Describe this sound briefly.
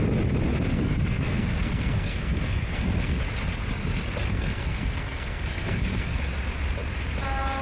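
A long freight train of covered goods wagons passing close at speed.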